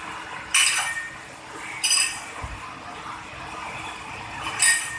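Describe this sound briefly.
Cast-iron plates on a plate-loaded dumbbell clinking with each rep.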